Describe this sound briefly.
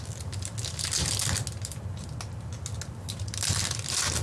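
Foil wrapper of a trading-card pack being torn open and crinkled by hand, in several short bursts of tearing and rustling.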